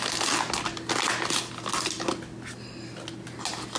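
Foil wrapper of a football trading-card pack being torn open and crinkled by hand: a run of irregular crackles that thins out in the middle and picks up again near the end.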